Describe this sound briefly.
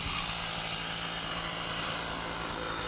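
A steady engine hum with noise.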